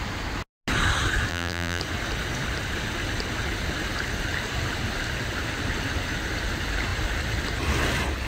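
Steady rush of running water, broken by a short gap about half a second in.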